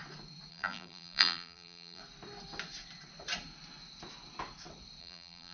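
A handful of light clicks and knocks as a strut's top mount is handled and turned on the strut shaft to line up alignment marks, the sharpest about a second in, over a faint steady high whine.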